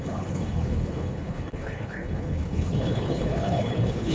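Steady low rumble of background noise, with two faint short rising chirps about halfway through and a sharp click near the end.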